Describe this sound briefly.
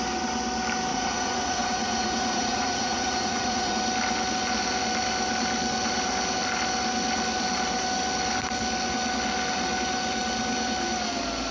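A Unimat SL1000 lathe running on a 150 W, 24 V electric scooter motor through its belt drive, giving a mechanical whine.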